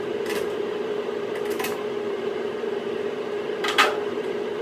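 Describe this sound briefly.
Steady electrical hum from a Hobart welder.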